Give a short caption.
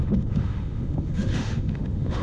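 Zipper of a soft cooler bag being pulled shut in several short strokes.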